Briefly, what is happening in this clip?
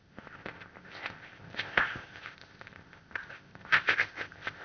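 Cardboard box being opened by hand: tearing, crinkling and rustling of cardboard and packing, with scattered clicks.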